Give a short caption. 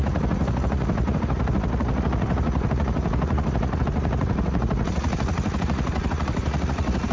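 Helicopter flying low and close, its rotor blades beating fast and very loud.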